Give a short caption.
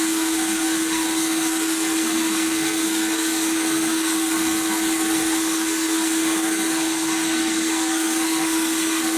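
Sandblasting cabinet in use: a steady hiss of air and abrasive from the blast nozzle over a steady hum, stripping a pressed-steel toy car chassis to bare metal.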